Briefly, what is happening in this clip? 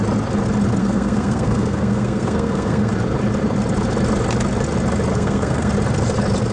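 Cockpit sound of a 1977 Grumman Cheetah's four-cylinder Lycoming O-320 engine and propeller running steadily at low power, throttled back for the landing, with a few faint clicks.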